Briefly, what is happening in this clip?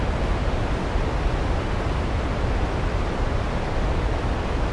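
Glacier-fed river in full flood: a loud, steady rush of water with a deep rumble underneath.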